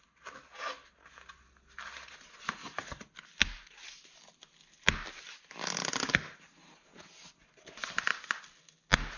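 Foam packing sleeves and tape being handled and pulled off a bicycle's suspension fork: irregular rustling and tearing, with a few sharp knocks.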